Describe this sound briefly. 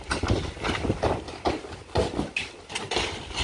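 Two people scuffling in a staged wrestling fight: a run of short knocks, thuds and scrambling footsteps, mixed with brief grunts.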